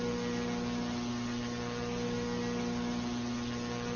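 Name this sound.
electrical hum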